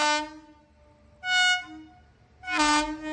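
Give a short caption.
Indian Railways locomotive's horn honking in a long series of blasts at one steady pitch.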